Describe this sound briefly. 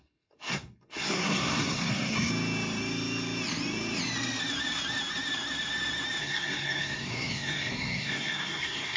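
Bosch UniversalHammer 18V cordless rotary hammer driving a long wood auger bit into a beam. A few short clicks come first as its mode selector is turned.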